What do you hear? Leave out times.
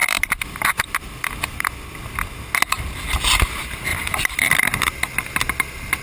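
Wind buffeting and crackling on the microphone of a camera mounted on a moving scooter, over a rush of road noise.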